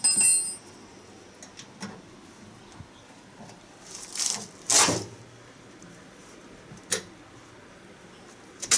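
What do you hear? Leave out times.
Small metal clinks and scrapes with cloth rustling as valve caps and a hex wrench are handled at an air-conditioner outdoor unit's service valves.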